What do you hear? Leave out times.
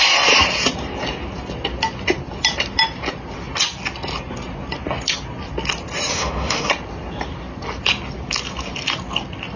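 Close-up eating sounds: a person chewing and biting mouthfuls of fried rice and braised meat, with frequent short clicks of wooden chopsticks against a ceramic bowl.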